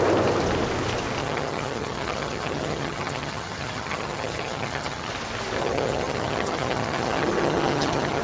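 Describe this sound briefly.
Steady rain with light traffic on wet road.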